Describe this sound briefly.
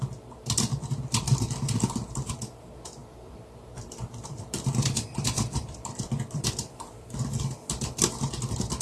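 Typing on a computer keyboard.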